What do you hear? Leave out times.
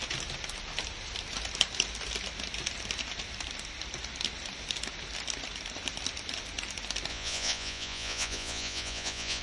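Steady rain falling on garden foliage.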